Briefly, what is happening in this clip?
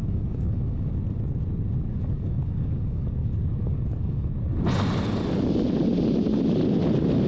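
Helicopter cabin noise: a steady low rumble with a faint whine.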